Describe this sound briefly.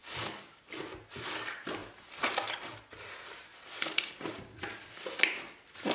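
Soft iceberg slime being pressed and kneaded by hand.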